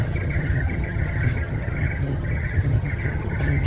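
Steady drone of insects buzzing, swelling and fading unevenly, over a low rumbling noise.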